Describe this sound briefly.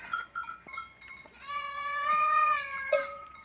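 Goat bleating.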